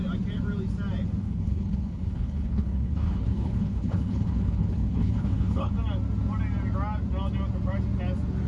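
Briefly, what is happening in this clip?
Twin-turbo destroked 6-litre V8 of a 1957 Chevy pickup running under way, heard from inside the cab as a steady low drone mixed with road noise.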